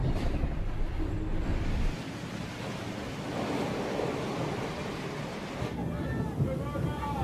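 Storm at sea. A steady low rumble under wind and crashing waves gives way, after a cut, to a loud even rushing of wind and water. Voices are heard near the end.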